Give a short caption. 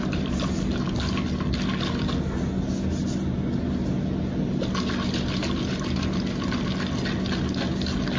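A capped water bottle of drink mix being shaken.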